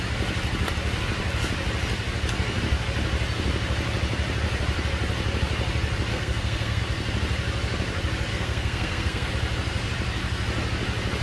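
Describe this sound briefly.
Steady low droning hum with an even hiss over it, unchanging throughout, and a few faint ticks.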